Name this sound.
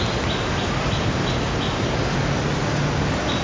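insect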